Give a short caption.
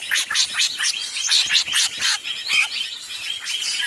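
Bird-lure (pikat) recording of drongos calling noisily: dense, overlapping chirps and sharp notes that go on without a break.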